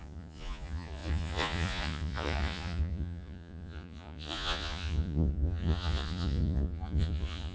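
Wind buffeting the microphone, with several bursts of splashing as a hooked striped bass thrashes at the water surface.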